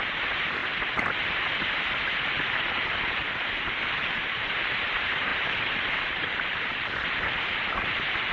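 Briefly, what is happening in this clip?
Steady radio static hiss on the Friendship 7 capsule's voice channel, with a few faint clicks and no voice: an open channel while the capsule is out of contact with the ground.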